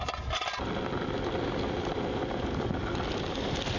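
Alcohol stove burning with its jets lit: a steady rushing hiss of the flame that starts about a second in, after a couple of light knocks.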